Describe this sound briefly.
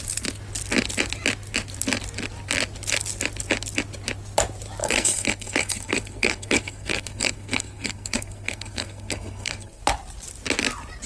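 A chunk of dry edible chalk being bitten and chewed close to the microphone.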